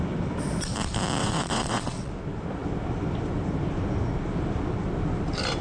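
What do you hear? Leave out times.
Wire-feed welder laying a single tack weld on a small steel cube corner.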